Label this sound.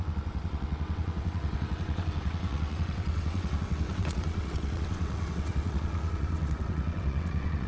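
ATV engine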